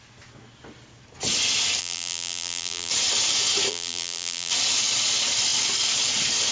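Faucet turned on, water running steadily into a sink; it starts suddenly about one and a half seconds in.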